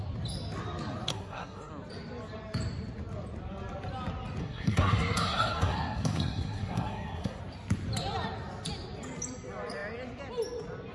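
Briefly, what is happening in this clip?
Basketball bouncing on a hardwood gym floor during play, echoing in the hall, with indistinct voices of players and spectators calling out.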